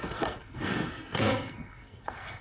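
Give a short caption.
A cardboard toy box with a plastic window being handled to open it: scattered rustles and light knocks.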